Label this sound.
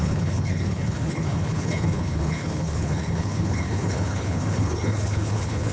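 diesel locomotive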